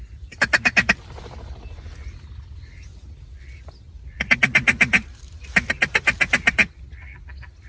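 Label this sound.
duck call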